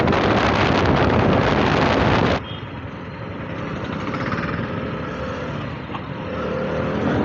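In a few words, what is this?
motorcycle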